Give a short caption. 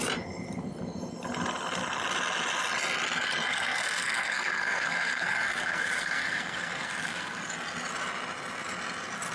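Jewelry soldering torch flame hissing steadily as it heats a sterling silver pendant to flow hard solder.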